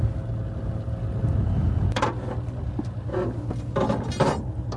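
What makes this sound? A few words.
boat motor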